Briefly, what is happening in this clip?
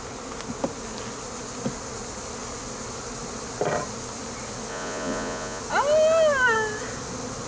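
Honeybees buzzing steadily around an opened hive.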